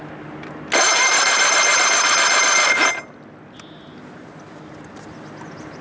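Electric starter cranking a 1987 Johnson 70 hp three-cylinder outboard for about two seconds, with the spark plugs out and a compression gauge on the top cylinder. It starts and stops abruptly, a steady whirring buzz as the engine spins freely.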